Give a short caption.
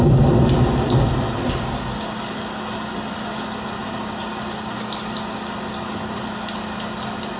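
Thunderstorm with rain.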